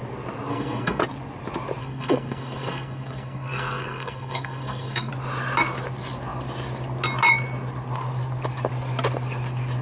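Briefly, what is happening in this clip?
Plastic chopsticks clicking and tapping against noodle bowls in scattered small clicks while noodles are eaten.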